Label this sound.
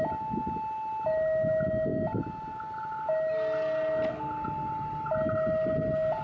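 level crossing alarm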